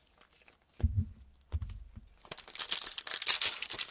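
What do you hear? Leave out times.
A Donruss Optic basketball card pack's wrapper being torn open and crinkled in the hands: a couple of low thumps of handling.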